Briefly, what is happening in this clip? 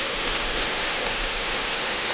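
Liquid dripping from a toy pistol just lifted out of a rust-removal bath, under a steady low hiss.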